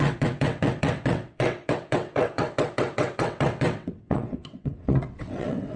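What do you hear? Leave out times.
Claw hammer tapping the housing of a Grundfos boiler circulator pump to break the motor loose from the cast-iron pump body.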